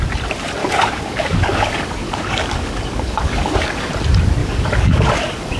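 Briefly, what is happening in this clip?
Bare feet squelching and splashing through wet mud and shallow water in irregular steps, with a few duller thuds of feet sinking into the mud.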